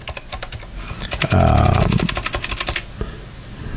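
Typing on a computer keyboard: a run of quick key clicks as text is entered, with a brief murmured voice about one and a half seconds in.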